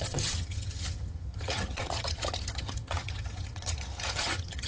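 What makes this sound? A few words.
card pack wrapper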